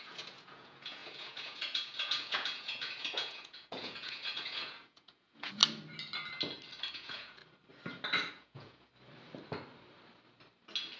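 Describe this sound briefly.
Metal clinking and clicking as a rolling ring drive's parts are handled and adjusted with a hand tool, with a few sharper clanks among lighter rattling and scraping.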